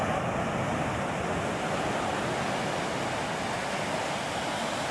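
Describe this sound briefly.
Pacific Ocean surf washing up a beach in a steady rush of foam.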